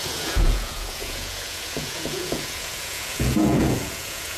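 Tandoori chicken pieces with onion, tomato and cabbage sizzling in a pan while a spatula stirs them, with a knock about half a second in and louder stirring a little after three seconds.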